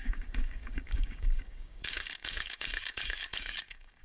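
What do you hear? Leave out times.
Shotgun fired rapidly during a practical shooting stage: strings of several shots in quick succession, separated by short pauses between strings.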